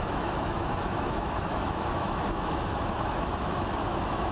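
Steady, loud rushing noise of a KC-135 tanker in flight, heard inside the boom operator's pod: airflow and jet engine noise with no change throughout.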